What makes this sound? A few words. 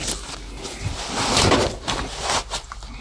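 handling noise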